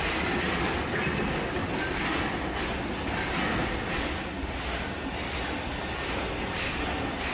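Antique stationary gas engines running together: a steady mechanical clatter with irregular heavier beats about once a second.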